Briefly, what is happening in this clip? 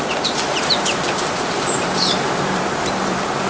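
A flock of pine siskins and goldfinches at feeders calling with many short, high chirps and twitters, with scattered wing flutters.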